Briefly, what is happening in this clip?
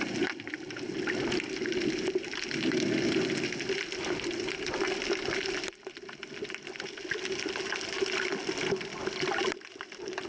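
Muffled underwater noise picked up by a camera held below the surface: a steady low rush of water with scattered crackling clicks, dipping briefly a few times.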